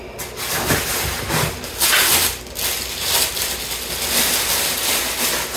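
Plastic packaging rustling and crinkling as a plastic-bagged charger is handled and lifted out of a cardboard box. It is loudest about two seconds in and dies away near the end.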